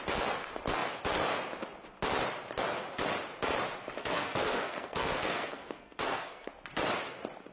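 Kalashnikov-pattern assault rifles firing a long string of single shots, irregularly spaced at roughly two a second, stopping shortly before the end.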